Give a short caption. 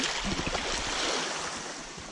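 Small waves lapping at the water's edge.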